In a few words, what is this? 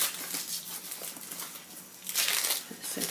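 candy wrapper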